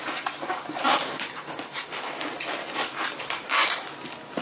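Latex 260 modelling balloon squeaking and rubbing as it is twisted into bubbles by hand, in irregular squeaks with two louder bursts, one about a second in and one about three and a half seconds in.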